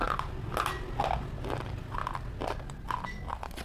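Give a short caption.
Close-miked biting and chewing of brittle white chalk sticks.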